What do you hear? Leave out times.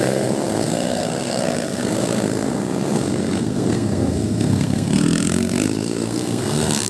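Underbone motorcycle engines racing, their pitch rising and falling as they rev up and back off throughout.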